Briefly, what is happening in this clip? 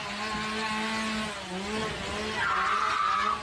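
Women screaming while riding in a dark-ride car.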